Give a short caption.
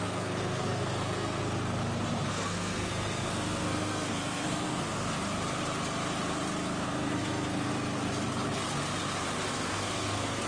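Engine-driven multi-purpose chopper-shredder machine running steadily under load as it shreds plant material, a constant mechanical drone over the rasp of the cutters.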